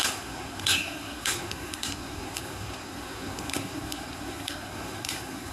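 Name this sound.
screwdriver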